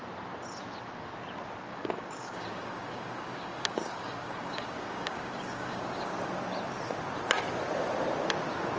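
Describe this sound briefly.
Open-air ambience of wind noise with birds chirping throughout.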